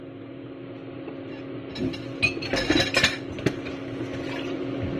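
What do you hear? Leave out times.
Metal ladle stirring and turning cooked crablets in a stainless steel pot, with repeated clinks and scrapes of the utensil against the pot over a steady hum and light sizzling.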